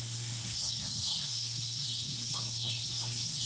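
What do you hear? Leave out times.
Steady hiss of water misting nozzles spraying over a chicken run.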